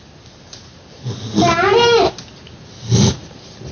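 A young child's drawn-out vocal sound, wavering up and down in pitch for about a second, followed a second later by a short, fainter one.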